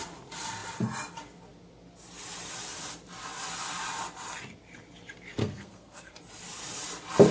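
Twisted-wire bottle brush with stiff nylon bristles scrubbed back and forth through a dust-clogged refrigerator condenser coil: a dry rubbing, scratching sound in several strokes, scouring out packed dust. A few short knocks as the brush strikes the metal, the loudest near the end.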